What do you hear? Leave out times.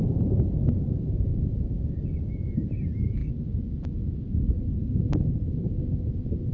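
Loud, low, muffled rumbling noise of a covered or mouthed camera microphone.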